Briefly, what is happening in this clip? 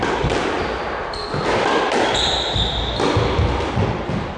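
Squash rally.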